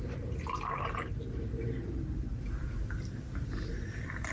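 Hazy IPA being poured from a can into a small glass, a faint splashing pour, with a light click near the end.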